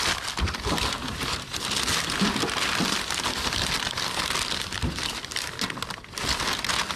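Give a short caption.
Crumpled newspaper packing rustling and crackling as hands dig through a cardboard box and unwrap a newspaper-wrapped tin, with occasional soft knocks of handling.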